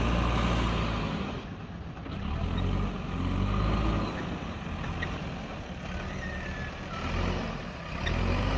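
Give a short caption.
JCB backhoe loader's diesel engine working under load as the loader bucket pushes soil.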